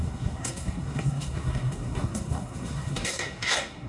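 A bicycle being handled: scattered light metallic clicks and rattles over a steady low rumble, with a louder clatter near the end.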